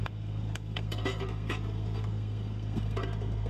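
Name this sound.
metal clinking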